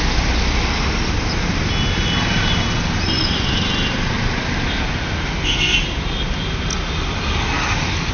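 Steady road traffic at a busy junction, with engines and tyres rumbling as cars, a bus and motorcycles pass. A short, loud vehicle horn sounds right at the start, and a second, shorter horn comes about five and a half seconds in.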